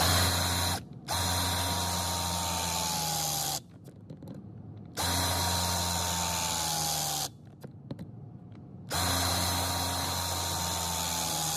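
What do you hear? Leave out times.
Milwaukee M18 Force Logic 12-ton cordless hydraulic crimper crimping a lug onto 750 MCM cable.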